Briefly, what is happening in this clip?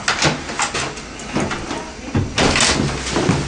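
Hotel room door being unlocked and opened, a string of sharp clicks and knocks from the lock, handle and door.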